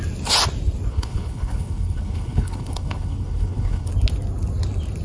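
Molten copper poured from a crucible into ingot molds, heard as faint scattered ticks and crackles over a low rumble, with one short hiss about half a second in.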